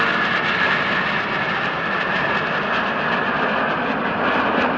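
The jet engines of a formation of Northrop F-5E Tiger II fighters make a steady roar with a faint high whine running through it.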